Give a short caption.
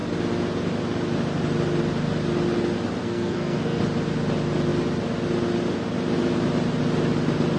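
A steady, even drone of several held low tones over a hiss, with a faint regular flutter in one of the tones; no speech.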